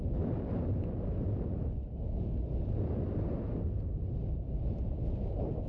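Heavy wind rumble buffeting the microphone of a camera carried by a rider moving at speed on horseback.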